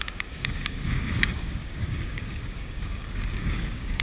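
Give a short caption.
Wind buffeting the microphone over choppy open water, with water lapping and scattered sharp clicks and ticks.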